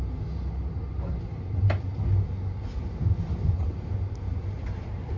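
Tram running along its track, heard from inside the car: a steady low rumble with a sharp knock about one and a half seconds in.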